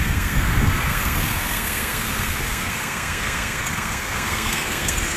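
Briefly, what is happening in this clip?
Wind buffeting the microphone in repeated gusts over a steady outdoor rumble of road traffic.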